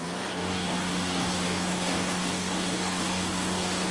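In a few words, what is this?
truck engine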